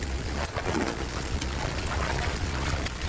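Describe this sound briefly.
Steady wind rumble on the microphone, with irregular splashing from many fish thrashing in shallow water inside a drawn-in net.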